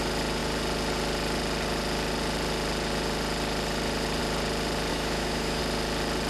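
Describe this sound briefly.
Lister Petter AD1 single-cylinder diesel engine driving a 5 kVA generator, running steadily at 3000 rpm.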